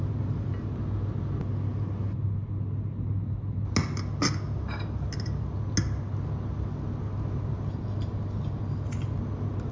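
Three sharp clinks of a metal fork against a ceramic pasta bowl, the loudest about four seconds in, the others half a second and two seconds later, over a low steady hum.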